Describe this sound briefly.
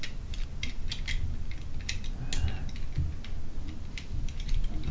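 Irregular small clicks and taps of hard plastic parts on a Transformers action figure as they are worked into place by hand, with a part resisting before it seats.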